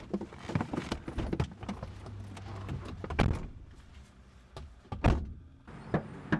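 Car doors opening and shutting, with clicks and rustling as people climb out and two loud door thumps. After a short pause, a few sharp knocks on a front door near the end.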